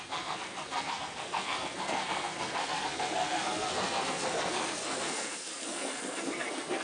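Train running past: a steady rushing hiss with a rapid rhythmic clatter of wheels over the rails, easing off after about five seconds.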